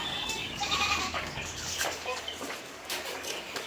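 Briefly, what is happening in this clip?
Herd of young male Kota goats bleating in short calls.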